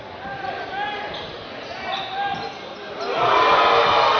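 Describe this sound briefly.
Gym game sound at a basketball game: crowd voices echoing in the hall, a ball bouncing on the hardwood floor, and three loud bursts of crowd cheering that start and stop abruptly.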